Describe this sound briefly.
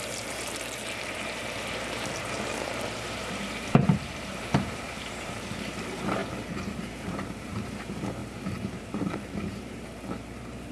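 Boiling water poured onto onions frying in oil in a clay pot.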